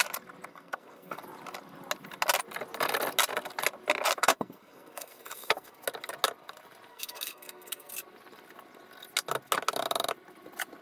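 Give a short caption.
Hammer taps and the clanking and clinking of the steel parts of a Deutz-Fahr Agrotron 100 front axle hub being taken apart by hand. The knocks are irregular.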